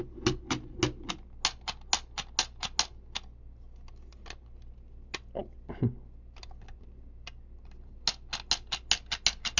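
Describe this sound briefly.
Plastic toys and packaging being handled.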